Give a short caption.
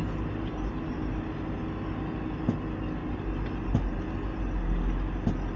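Mercedes Vario 818 truck's diesel engine running steadily under load, pulling up a steep dirt track in low range and the lowest gear, heard from inside the cab.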